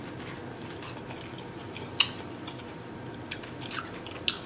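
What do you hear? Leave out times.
Close-miked eating of buttered corn on the cob: irregular crisp bites as kernels are pulled off the cob, with wet chewing and mouth clicks.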